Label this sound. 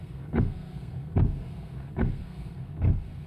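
thud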